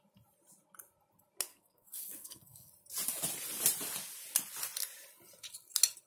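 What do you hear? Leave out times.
Hard plastic pieces of a snap-together toy kit clicking, rattling and scraping as they are handled, with a few sharp clicks and several stretches of rustling.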